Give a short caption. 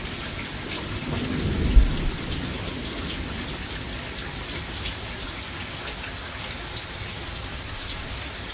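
Steady rain hissing down, with several low rumbles rising and fading.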